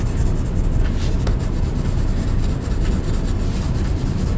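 Dark brown crayon scratching back and forth on paper as an area is coloured in.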